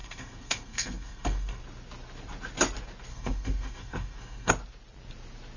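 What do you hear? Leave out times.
Irregular clicks and light knocks as the top frame rail of a marker board is worked onto the panel's edge and lined up, with about half a dozen sharper clicks spread through.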